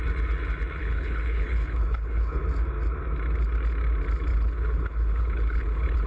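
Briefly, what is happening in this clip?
Wind rushing and buffeting over the microphone of a camera on a road bike riding at speed: a loud, steady rumble, deepest at the bottom, with no breaks.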